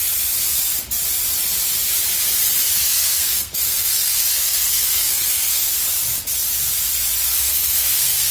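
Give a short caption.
Gravity-feed paint spray gun hissing steadily as compressed air atomises paint onto a car body.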